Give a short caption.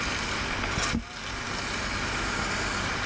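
Fire engine running steadily in the background.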